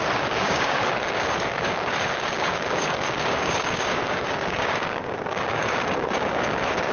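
Strong blizzard wind buffeting the microphone: a loud, steady rush of noise that eases briefly about five seconds in.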